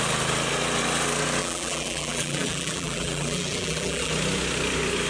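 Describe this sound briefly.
Honda GX200 single-cylinder four-stroke engine of a home-built off-road go-kart running steadily as the kart drives along.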